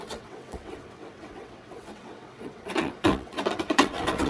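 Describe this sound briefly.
Hands unscrewing and working loose the slip nuts of a white plastic sink P-trap.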